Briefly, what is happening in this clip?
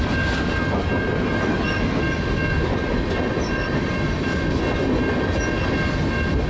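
Long CN freight train rolling past at close range: a steady rumble of tank cars and covered hoppers, with wheels clacking over rail joints. A steady high ringing tone sits over it.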